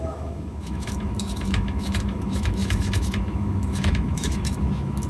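Light scraping and scattered clicks of a small knife blade against a stainless steel ring mold as it is run around the inside to loosen a baked potato duchesse, over a low steady hum that starts about half a second in.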